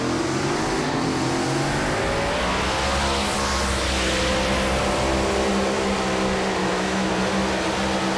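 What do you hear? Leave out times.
Modified pulling tractor's supercharged engines running hard at high revs under load while dragging the weight sled.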